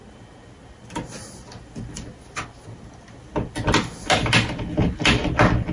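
Electrical tape being peeled from the roll and wrapped around thermostat wire ends, making scattered sharp crackles and clicks that grow denser and louder in the second half.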